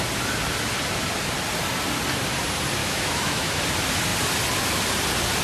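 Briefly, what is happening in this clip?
The Rain Vortex indoor waterfall pouring into its pool: a steady, even rushing of falling water.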